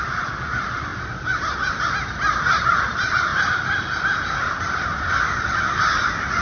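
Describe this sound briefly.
A large flock of crows cawing all at once, many calls overlapping into one continuous chorus.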